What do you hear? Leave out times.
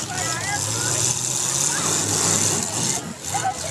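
Demolition derby cars' engines revving in the arena, under a grandstand crowd shouting and cheering with many voices at once.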